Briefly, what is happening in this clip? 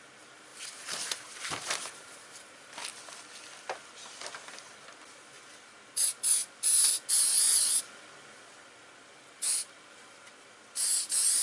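Aerosol can of sandable primer spraying in hissing bursts.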